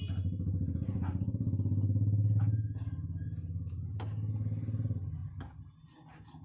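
A motorcycle engine running close by with a steady pitch, loudest about halfway through and dropping away after about five seconds. Sharp clinks of a metal ladle against the iron kadai come a few times over it.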